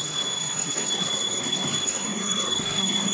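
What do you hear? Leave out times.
Steady outdoor background.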